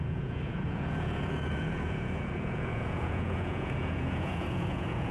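Motorcycle traffic on a town road: a steady engine hum with the noise of passing scooters and motorbikes.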